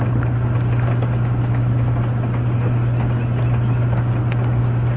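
Lipstick being rubbed onto the lips, heard as a few faint scattered clicks and soft rubbing over a steady low hum.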